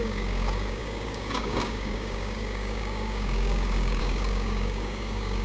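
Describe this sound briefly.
Caterpillar 424B backhoe loader's diesel engine running steadily while the backhoe arm digs, with a few short knocks from the working arm and bucket.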